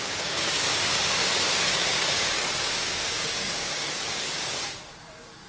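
Steam locomotive venting a loud, steady hiss of steam that cuts off abruptly about four and a half seconds in.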